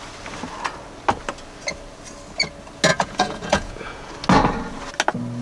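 Clicks and knocks of a pie dish being handled and set into a Ninja air fryer, the loudest a single clunk about four seconds in. Near the end a low steady hum starts as the air fryer begins running.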